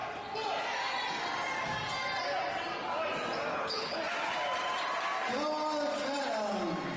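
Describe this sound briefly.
Basketball bouncing on a hardwood gym floor during play, with many short impacts over a steady mix of voices from players and spectators, echoing in a large gym.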